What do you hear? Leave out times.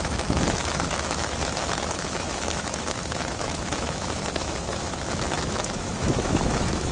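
Pouring rain.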